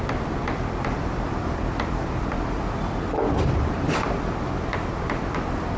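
Stylus tapping and clicking on the glass of an interactive display board during handwriting, in sparse, irregular ticks. There is a louder knock about three and a half seconds in.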